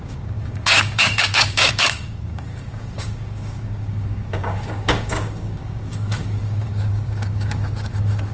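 A hand ratchet with an extension and socket working a bolt on an engine's aluminium intake cover plate: a quick run of about six sharp metallic clicks half a second in, then a few fainter clicks and knocks later on. A steady low hum sits underneath.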